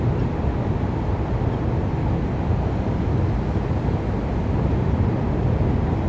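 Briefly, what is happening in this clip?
Steady low rumble of road traffic.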